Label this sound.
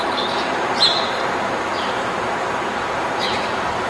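bird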